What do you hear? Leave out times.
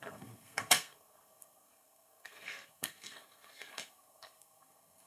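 K'nex plastic rods and connectors clicking as they are snapped together and set down on a wooden tabletop: irregular sharp clicks, some much louder than others, over a faint steady hum.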